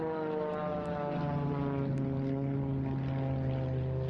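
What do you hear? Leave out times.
Piston engines and propellers of two light aerobatic planes flying in formation.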